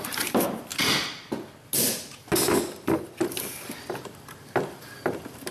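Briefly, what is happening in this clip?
An air ratchet running in a few short bursts as bolts are backed out, with sharp metallic clicks and knocks from tools and parts being handled throughout.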